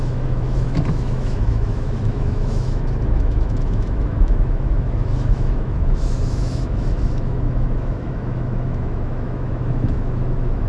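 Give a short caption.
A 2022 Mazda3's 2.0-litre SKYACTIV-G engine running steadily as the car moves at low speed.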